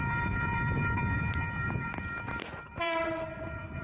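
NSW V set electric train approaching and giving one short horn blast about three seconds in, over a low rumble. A steady multi-tone warning sound from the level crossing alarm runs underneath.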